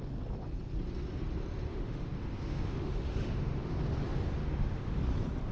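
Steady rumble of a vehicle moving along a road: engine and road noise, strongest low down, with no sudden events.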